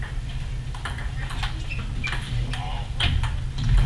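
Table tennis rally: a celluloid ping pong ball clicking off paddles and bouncing on the table, about a dozen sharp clicks at an uneven pace, over a steady low rumble.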